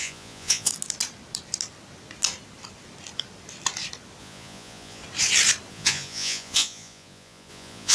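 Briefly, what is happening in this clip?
Stiff clear plastic sheet (gelatin paper) being handled and flexed on a table.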